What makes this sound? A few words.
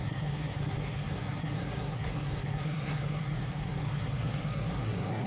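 diesel engine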